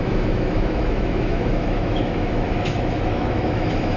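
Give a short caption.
Cabin noise of a Metro-Cammell M-Train running through a tunnel: a loud, steady rumble of wheels and running gear.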